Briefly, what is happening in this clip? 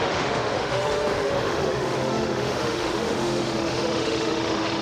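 Dirt late model race cars' 602 crate small-block V8 engines running at speed around the track. Their pitch rises and falls as the cars lift and accelerate through the turns.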